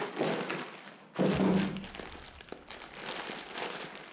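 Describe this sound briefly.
Handling noise: irregular rustling and crinkling with a few knocks.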